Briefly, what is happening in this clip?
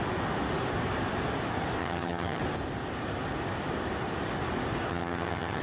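Heavy rain falling on a corrugated sheet-metal roof: a loud, steady, unbroken rush of noise.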